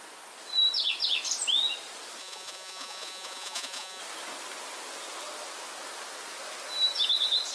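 A songbird sings two short phrases of quick sweeping notes, one about a second in and one near the end, over a steady outdoor hiss of breeze.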